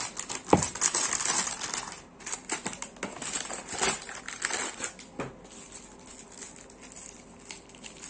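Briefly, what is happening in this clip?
Crinkling of a shiny plastic anti-static bag being handled and opened, with a few light knocks.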